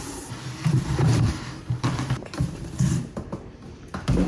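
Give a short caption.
Cardboard boxes being handled: a rigid gift box is slid and lifted out of a corrugated shipping carton with scrapes and knocks.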